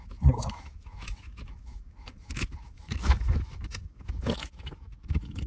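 Irregular small metallic clicks, scrapes and knocks of wire ring terminals and a hand tool being worked at a battery's positive terminal, as a new wire is slipped under it.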